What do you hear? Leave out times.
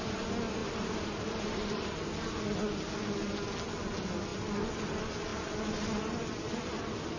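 Many honeybees buzzing as they fly in and out at a beehive entrance: a steady, continuous hum.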